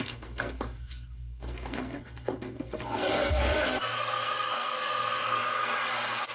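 Light handling clicks and rustles, then a handheld hair dryer switches on about three seconds in and blows steadily, aimed at a wig's lace front.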